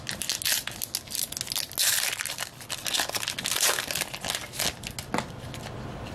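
Foil wrapper of a Panini Prizm Racing trading-card pack being torn open and peeled apart: a quick run of sharp crinkles and rips, dying down near the end as the stack of cards comes out.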